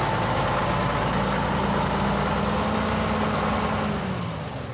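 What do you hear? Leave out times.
Scania 113H truck's diesel engine idling steadily.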